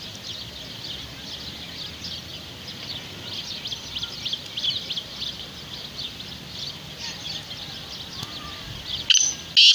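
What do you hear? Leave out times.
Black francolin calling close by.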